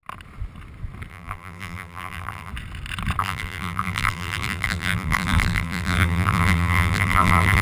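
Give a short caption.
Snowboard sliding down a packed, groomed slope, its base and edges scraping and crackling over the snow.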